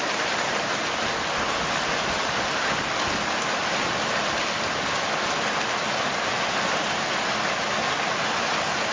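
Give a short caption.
Heavy hail mixed with rain pelting down on the ground, plants and cars, a steady, dense hiss of countless small impacts.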